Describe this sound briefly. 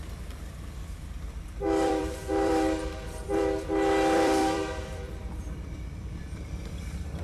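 Multi-chime air horn of an approaching diesel freight locomotive.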